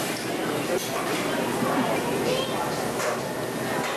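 Restaurant dining-room noise: a loud, steady hiss with faint voices and a few light clinks of dishes.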